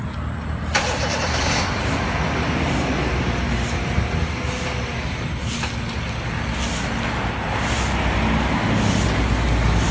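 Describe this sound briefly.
Car engine running and manoeuvring at low speed, its pitch rising and falling as the car pulls out and moves off.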